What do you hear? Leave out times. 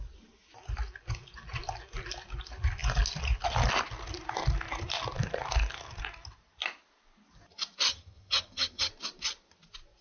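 A lemon being zested on a stainless rasp grater over a glass bowl.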